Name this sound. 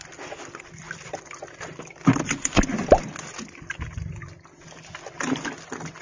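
crab trap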